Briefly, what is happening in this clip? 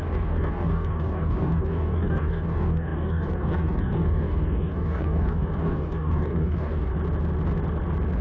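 Motorcycle engine running steadily while riding, with no change in pitch, under a steady rush of wind and road noise.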